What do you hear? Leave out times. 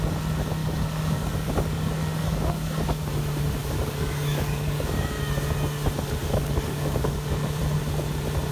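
Mercury outboard motor running steadily at speed while towing a banana boat, with wind on the microphone and the wake rushing past.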